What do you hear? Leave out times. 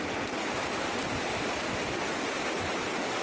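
Steady rushing of river water.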